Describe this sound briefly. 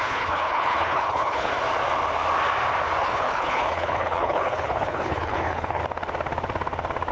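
Sikorsky S-92 helicopter's rotors and twin turbine engines running steadily as it lifts off and hovers low.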